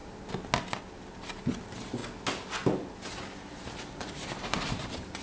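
Paper picture cards being handled and swapped by hand: faint rustling with a few light clicks and taps.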